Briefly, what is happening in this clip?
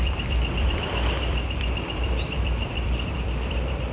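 Night insects chirring.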